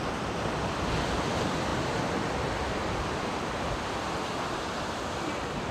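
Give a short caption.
Ocean surf washing in and out in slow swells.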